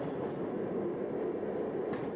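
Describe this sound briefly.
Train running through a tunnel: a steady dense rumble of wheels and carriage.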